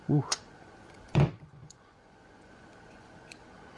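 TwoSun titanium-handled folding knife's blade snapping shut once, sharply, about one and a half seconds in, after its front-mounted lock lever is lifted to release it. A couple of faint clicks follow.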